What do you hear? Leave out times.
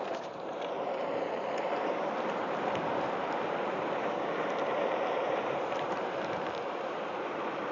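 Onewheel Pint electric board's single wide tyre rolling over pavement.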